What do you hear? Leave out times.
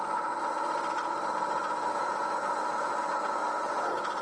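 Milling machine switched on and running steadily while a centre drill is fed into a cast iron cylinder cover, drilling a bolt hole.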